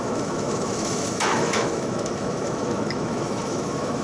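Lamb and vegetable kebabs sizzling and crackling steadily on the hot grates of a pellet grill, with two sharp pops about one and a half seconds in.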